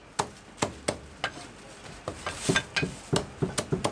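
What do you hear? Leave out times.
Heavy Chinese cleaver chopping roast poultry on a thick round wooden chopping block: a string of sharp chops, some spaced out and some in quick runs of several strokes.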